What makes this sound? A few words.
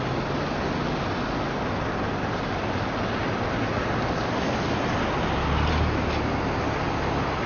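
traffic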